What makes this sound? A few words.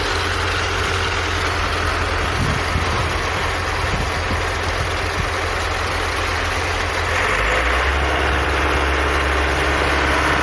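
concrete mixer truck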